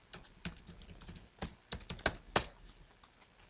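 Computer keyboard being typed on, a run of quick, irregular key clicks as a password is entered, with one louder keystroke nearly two and a half seconds in.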